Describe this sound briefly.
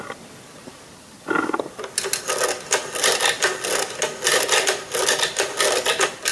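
Scotsman SR1 mechanical calculator, a rebadged Monroe Model L, being operated by hand: a few separate clicks.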